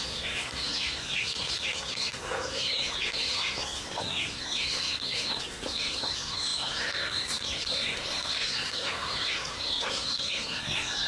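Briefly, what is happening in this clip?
Outdoor bird ambience: a steady chorus of fast, high-pitched chirping.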